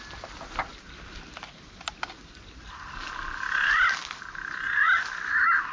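An animal calls three times, about a second apart. The calls are the loudest sounds here, over a steady high drone that sets in about two and a half seconds in. Two sharp clicks come a little before the drone.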